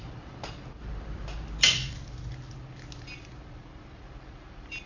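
A few sharp clicks and light taps of small dental instruments, the loudest about two seconds in, over a low steady hum.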